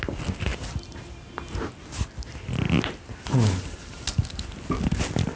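Upper-back spine manipulation: a few sharp clicks, the loudest about two and a half seconds in, as joints in the thoracic spine crack under a thrust of the hands. Short breathy vocal sounds falling in pitch come around the loudest click.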